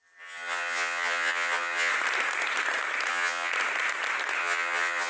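Seated audience applauding steadily, starting suddenly under half a second in after near silence.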